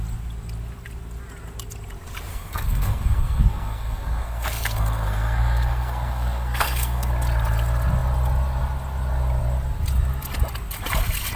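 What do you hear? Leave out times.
Shallow muddy water sloshing and trickling as someone wades through it and works her hands in the mud, with scattered small splashes, over a steady low rumble.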